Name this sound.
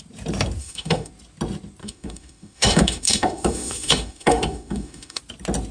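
CV axle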